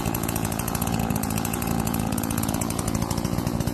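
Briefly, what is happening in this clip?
Chainsaw running at a steady idle and slowly growing louder.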